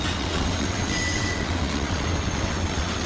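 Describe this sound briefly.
CSX double-stack container freight train rolling past: a steady low rumble of the cars' wheels on the rail.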